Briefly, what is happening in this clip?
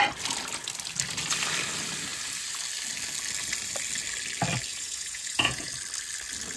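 Water running and splashing out of a hydraulic accumulator tank as its flange and fittings are undone.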